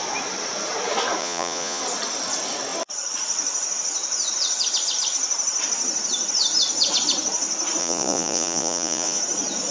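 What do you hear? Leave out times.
Steady high-pitched drone of insects, with bird calls.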